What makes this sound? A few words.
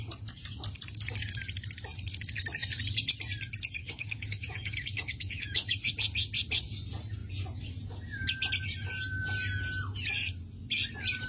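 lovebird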